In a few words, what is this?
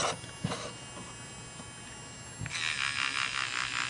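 3D pen motor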